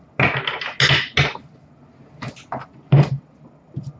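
Hands handling trading cards and tapping them down on a glass counter: a quick flurry of clicks and rustles in the first second and a half, then a few separate taps, the loudest just after three seconds in.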